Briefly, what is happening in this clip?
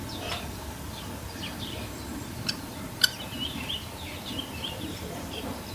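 Small birds chirping in short, scattered calls, with a low background rumble.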